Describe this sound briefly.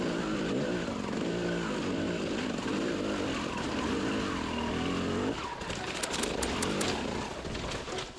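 KTM 250 EXC two-stroke enduro bike engine running under riding load, its revs rising and falling.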